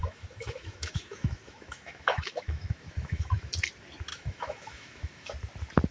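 Shallow rocky creek gurgling over stones, with irregular drips and small splashes.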